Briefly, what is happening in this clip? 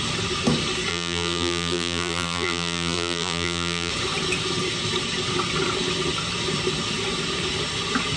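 Bathroom sink tap running steadily into the basin during face washing.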